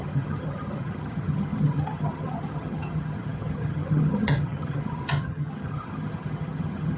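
Computer keyboard keys being typed in short irregular runs, with two sharper key clicks about four and five seconds in.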